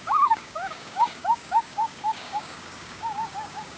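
A bird calling: a run of short hooting notes, about four a second, that fades out, then a quick group of four hoots near the end.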